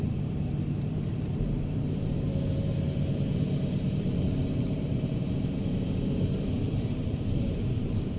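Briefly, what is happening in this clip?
Hydraulic excavator's diesel engine running steadily with a low, even hum, heard from the operator's cab.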